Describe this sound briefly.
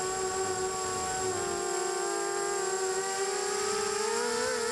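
Motors and propellers of a 250-size FPV racing quadcopter whining, heard close up from its onboard camera.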